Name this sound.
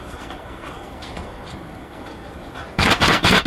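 nail gun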